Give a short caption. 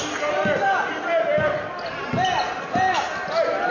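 Basketball game sounds in a gym: the ball dribbling on the hardwood, with players' and spectators' voices.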